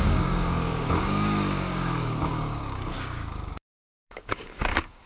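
Motorcycle engine running and revving, its pitch rising and falling about one and a half seconds in, then cut off abruptly near four seconds. A few sharp knocks follow about a second later.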